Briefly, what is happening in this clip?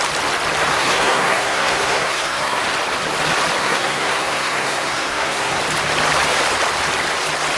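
1985 Sea Sprite Continental Mark II motorboat running across open water at speed: a steady rush of water and spray along the hull, with a low, even engine hum underneath.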